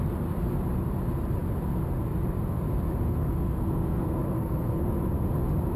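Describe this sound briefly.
Steady road and engine noise inside a car's cabin while driving at highway speed, mostly a low rumble.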